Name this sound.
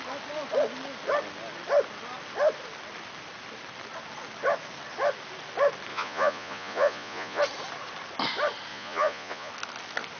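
dog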